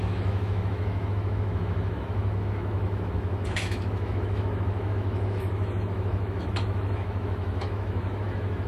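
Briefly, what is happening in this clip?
A power tool's electric motor running steadily.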